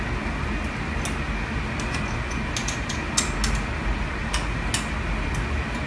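Light scattered clicks and ticks of a hex key working the screws on a pump's metal upper end, over a faint steady background hum.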